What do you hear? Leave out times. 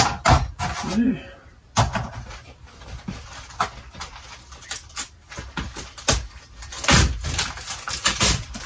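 Water-rotted wooden framing around a motorhome's cab-over window being pulled and torn out by hand: irregular cracks, crunches, scrapes and knocks in clusters, with short pauses between them.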